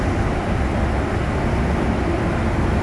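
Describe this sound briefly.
JR 381 series electric train standing at the platform with a steady rumble.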